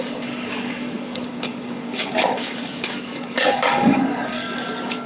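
Metal kitchen utensils clinking and knocking on a cutting board: scattered light clicks, with louder sharp knocks about two and a half and three and a half seconds in, the later ones ringing briefly. A steady low hum runs underneath.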